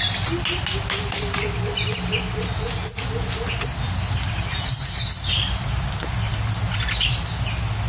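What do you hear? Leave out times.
Insects trilling steadily on one high pitch.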